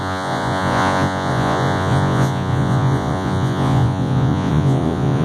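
Wind rushing over the microphone with water sloshing below the pier, and a steady low engine hum that comes in about half a second in and holds.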